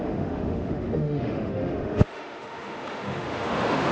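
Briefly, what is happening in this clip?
Artificial waves in a wave pool rushing and breaking.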